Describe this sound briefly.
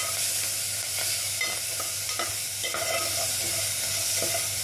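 Crushed ginger, shallots and garlic sizzling in hot coconut oil in an aluminium pot as a rasam tempering fries, with a metal spoon stirring and clinking against the pot.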